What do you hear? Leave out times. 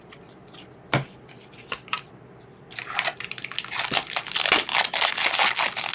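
Foil-lined trading card pack wrappers crinkling and tearing as they are ripped open by hand. This comes in two long bouts of crackling.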